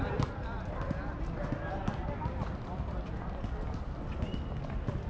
Adelfas, Madrid, Madrid, Spain - Pacífico Puente Abierto - Transecto - 12 - Llegada a Pacífico Puente Abierto. Final de Trayecto
Pacífico Puente Abierto - Transecto - Llegada a Pacífico Puente Abierto. Final de trayecto
7 April 2016, ~20:00